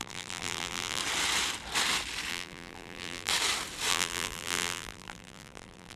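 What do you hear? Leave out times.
Loud rustling and crackling as a mass of live water snakes is tipped into a wicker basket and slides and writhes over the wicker, in several surges.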